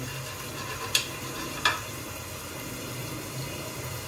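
Steady sizzling of chicken karahi cooking in its pan on a gas flame. A knife taps twice against a glass plate as green chillies are cut, about a second in.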